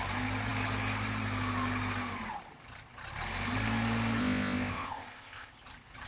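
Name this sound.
backhoe engine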